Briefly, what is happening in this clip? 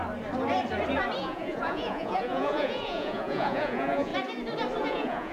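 Several people talking at once: lively, overlapping chatter of voices.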